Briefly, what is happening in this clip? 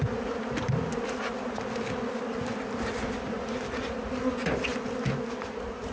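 A honeybee colony buzzing in a steady hum around an opened hive, with a few light knocks scattered through.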